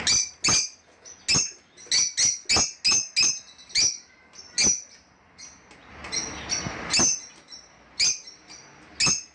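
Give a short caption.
Fischer's lovebirds calling: rapid, shrill, high-pitched chirps.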